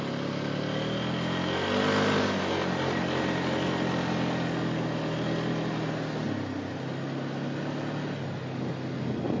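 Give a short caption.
Four-wheeler (ATV) engine under way, heard from the rider's seat: it speeds up with its pitch rising and falling through the gears, over a steady rush of noise.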